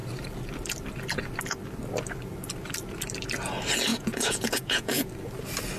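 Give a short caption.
Close-miked eating sounds: chewing, with several loud slurps of zhajiang (black bean sauce) noodles.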